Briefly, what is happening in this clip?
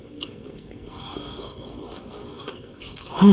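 A person chewing Alfredo-dipped garlic shrimp close to the microphone, with scattered wet mouth smacks and clicks and a few short hummed sounds of enjoyment.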